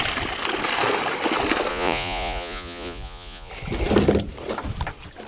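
Water pouring and trickling while a catch of crucian carp is handled for weighing. The water thins out after about three seconds, and there is some handling noise about four seconds in.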